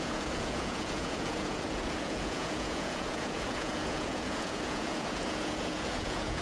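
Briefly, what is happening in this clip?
Steady outdoor hiss like rushing water, with a faint steady hum underneath.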